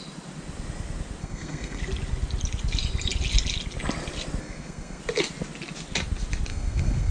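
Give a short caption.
Liquid being poured from a plastic bottle through a plastic funnel into a spray bottle, along with clicks and knocks as the bottles are handled.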